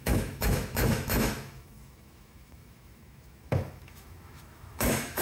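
Brass hammer tapping on the pin-setting tool to drive the pin into an AR-15 front sight post. Five quick taps, a single tap about three and a half seconds in, then three more near the end.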